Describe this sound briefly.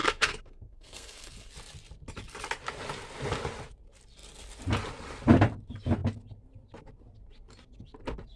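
Handling noise from unpacking a drill tool kit: scattered clicks and knocks of plastic parts and tools against a hard plastic carry case, with stretches of plastic wrapping rustling and one heavier knock late on.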